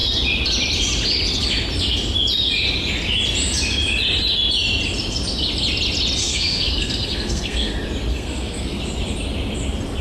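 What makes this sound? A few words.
birds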